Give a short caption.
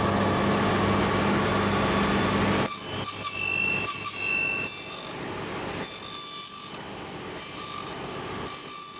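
CMC-615 CNC corner cleaning machine running, its cutter motors whirring and the tools cutting away the weld seam at a uPVC window frame corner, over a steady low hum.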